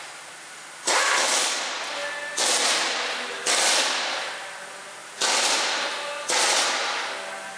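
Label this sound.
bang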